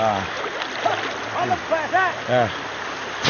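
Floodwater flowing and rushing steadily around a person wading through it, with short grunts and exclamations from the wader. A sudden loud burst near the end.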